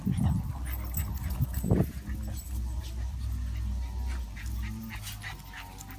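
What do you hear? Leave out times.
A Boston Terrier giving short, intermittent vocal sounds, mixed with a person's voice and a low rumble.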